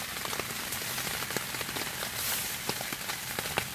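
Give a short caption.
Steady rain, not heavy, beating on the thin fabric of a French F1 military pup tent, heard from inside, with many separate drop hits.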